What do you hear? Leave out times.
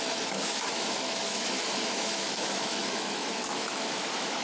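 A steady whirring machine hum runs throughout.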